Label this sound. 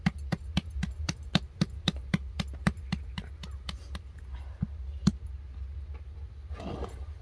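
dough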